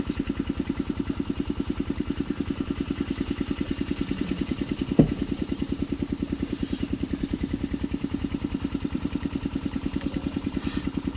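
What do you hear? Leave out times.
Vehicle engine idling steadily with an even, fine pulse.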